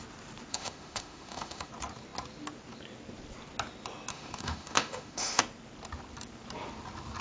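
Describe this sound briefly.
Light, irregular clicks and rattles of plastic Lego pieces as fingers handle and work a Lego garbage truck model.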